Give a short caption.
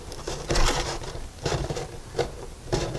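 Fingers pressing and smoothing a thin glued paper strip onto a paper box.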